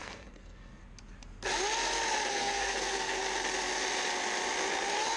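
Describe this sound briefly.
Portland 14-inch corded electric chainsaw running in long cuts through tree logs, its motor whine wavering and sagging in pitch as the chain works through the wood.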